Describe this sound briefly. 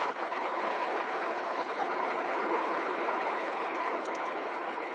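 Steady road and engine noise inside a moving car, with a faint steady hum, and a few brief louder whooshes as oncoming vehicles pass.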